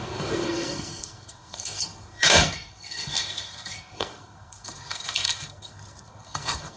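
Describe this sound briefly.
Scattered clicks, taps and rustles of metal forks being handled.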